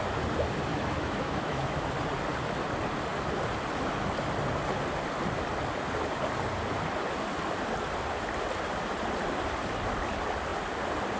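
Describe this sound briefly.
Steady rushing of a shallow, rocky creek's flowing water.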